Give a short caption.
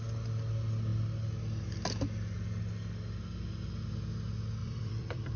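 Lawn mower engine running steadily, with a few sharp clicks and knocks of objects being handled in a cardboard box.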